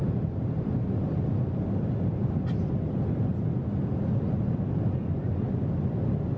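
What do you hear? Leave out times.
Steady low roar of a Boeing 777-300ER's economy cabin in cruise: engine and airflow noise heard from inside the cabin.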